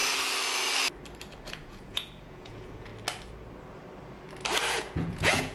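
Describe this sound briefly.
A power tool spins a wire cup brush against the rusty cast-iron body of a charcoal iron, scouring off rust.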